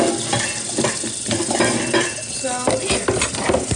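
Kitchen knife chopping chocolate on a plastic cutting board: a quick, uneven run of about a dozen sharp knocks of the blade hitting the board, some with a short ring.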